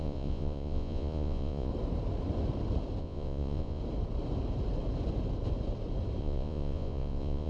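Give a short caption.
Steady wind rush buffeting the microphone on a moving 2006 Suzuki DR650SE, with the bike's single-cylinder engine running underneath at a constant cruise.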